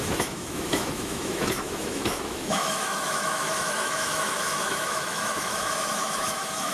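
Railway coach wheels clacking over rail joints as the coaches roll past, a sharp knock every half second or so. A little under three seconds in, a steady, loud steam hiss from a GWR 2-8-0 tank locomotive starts suddenly and takes over.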